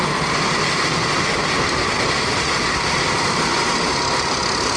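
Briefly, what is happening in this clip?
Honda 270cc four-stroke rental kart engine running hard through a racing lap, its pitch slowly rising and falling with the throttle through the corners.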